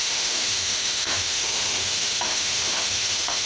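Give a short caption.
Shallots, tomatoes, green chillies and garlic sizzling in hot oil in a nonstick frying pan as they are stirred with a metal spoon to soften the tomatoes, with a few sharp clicks of the spoon against the pan.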